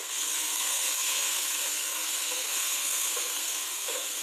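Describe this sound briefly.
Chicken slices, shallots and spring onion sizzling in hot oil in a wok while being stir-fried with a metal slotted spatula, which scrapes and clicks against the pan now and then. The sizzle swells louder several times.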